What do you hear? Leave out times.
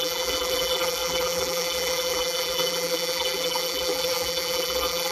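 Built-in electric air pump of a queen-size air mattress running steadily in deflate mode, drawing the air out as the mattress goes down: a constant motor hum.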